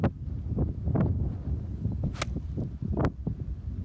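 A golf iron swung on a grass practice tee, striking the ball and turf with one sharp crack a little past halfway as it takes a divot. Wind buffets the microphone underneath.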